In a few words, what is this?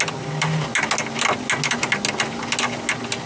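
wrench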